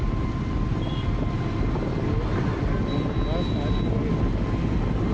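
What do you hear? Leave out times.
Bajaj Pulsar 220's single-cylinder engine running at road speed under steady wind rush on the microphone.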